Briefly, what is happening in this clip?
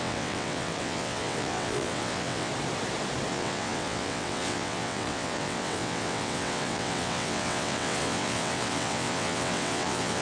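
Creek water rushing over rocky shoals.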